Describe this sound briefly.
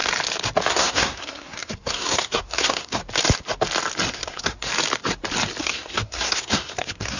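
Hands squeezing and kneading slime, with dense crackling and popping.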